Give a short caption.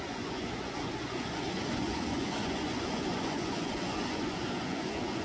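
Sea waves surging against shoreline rocks.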